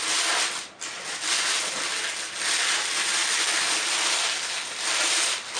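Clear plastic bag crinkling and rustling as a camera body is pulled out of it, in several swells, dying away near the end.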